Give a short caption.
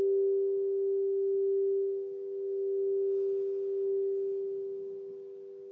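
Frosted quartz crystal singing bowl sung with a wand rubbed around its rim.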